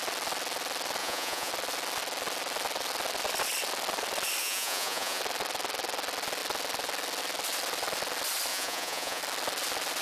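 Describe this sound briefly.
Electric rebar bending machine running while it bends steel reinforcing bar. A loud, steady rattling clatter with a faint motor hum underneath, and a few sharper clanks now and then.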